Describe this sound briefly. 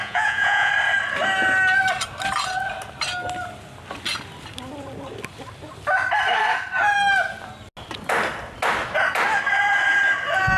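A rooster crowing several times, long drawn-out crows with hens clucking between them.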